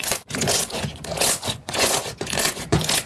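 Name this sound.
slime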